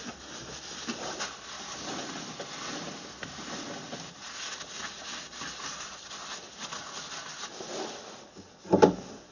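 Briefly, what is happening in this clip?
Short hissing blasts of compressed air from a blow gun cleaning a motorcycle flywheel rotor, with a few sharp knocks and some scraping between them.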